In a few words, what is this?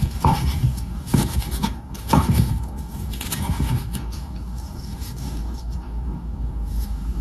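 knife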